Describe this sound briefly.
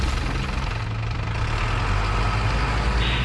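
Steady low diesel-truck engine idle from a radio-controlled model dump truck as its bed tips soil.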